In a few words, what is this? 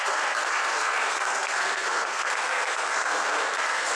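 applause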